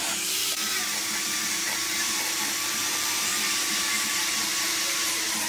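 Angle grinder fitted with a hook-and-loop sanding disc, running steadily while sanding wood: a steady motor whine over the hiss of abrasive on wood, easing a little near the end.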